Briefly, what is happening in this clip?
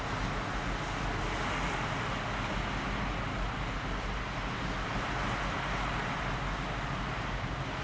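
Steady outdoor background noise across open water.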